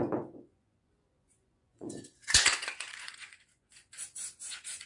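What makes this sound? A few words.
spray paint can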